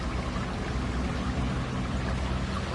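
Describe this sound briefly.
Shallow river water running and trickling over rocks, a steady sound with a few faint clicks.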